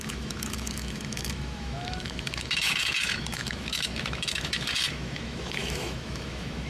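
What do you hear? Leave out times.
Dry cat kibble poured into a stainless-steel bowl.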